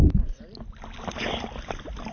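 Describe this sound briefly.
Muffled rushing water and knocks picked up by a submerged action camera as it moves through the water.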